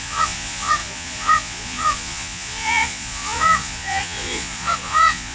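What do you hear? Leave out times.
Geese honking.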